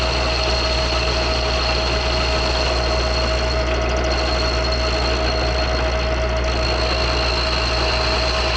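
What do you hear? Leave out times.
Milling machine running steadily with a high whine over a low hum.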